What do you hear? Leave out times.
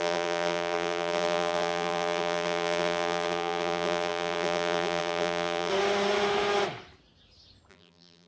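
Electric hand blender running steadily with a pitched motor whine, blending oat flakes and hot water into oat milk.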